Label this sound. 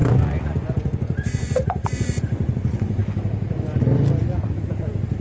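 motorcycle engine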